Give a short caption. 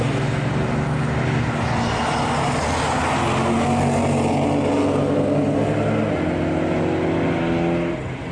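Road cars driving past one after another on a race track. A close group goes by first, their engine notes rising as they accelerate.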